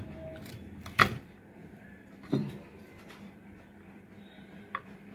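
Scattered light clicks and clinks of plates and a steel ladle while vadas are put on a plate and sambar is ladled over them, the loudest click about a second in and a dull knock a second later.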